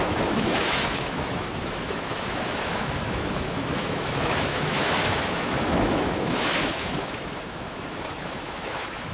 石門區尖鹿村, New Taipei City - The sound of the waves